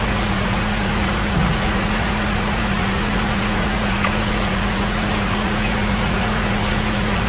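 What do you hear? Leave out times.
Steady rushing hiss of churning, bubbling water in a koi holding vat, with a low steady hum underneath.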